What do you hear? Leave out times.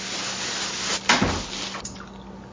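Plastic bag rustling and crinkling as wet, bleach-dyed shirts are handled and pressed into it.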